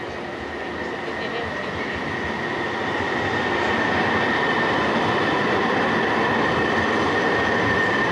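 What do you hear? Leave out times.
CAF tram passing close by on street track: the rumble of its wheels on the rails swells as it approaches.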